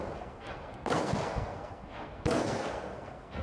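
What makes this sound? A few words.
fireworks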